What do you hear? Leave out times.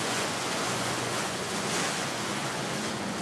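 Large outboard-powered boats running hard through rough inlet chop: a deep engine drone that rises and falls in pitch over the rush of waves and spray.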